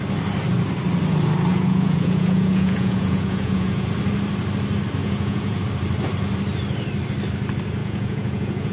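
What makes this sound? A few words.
engine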